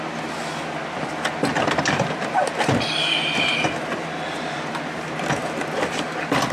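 Clicks, knocks and plastic clatter as the passenger airbag module and dash trim of a Ford Crown Victoria are handled and fitted into the dashboard. They come in two bunches, with a brief squeak after the first, over a steady low hum.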